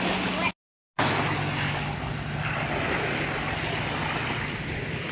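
Small waves lapping on a sandy shore, a steady wash of water noise with a low steady hum underneath. The sound drops out completely for about half a second, about half a second in.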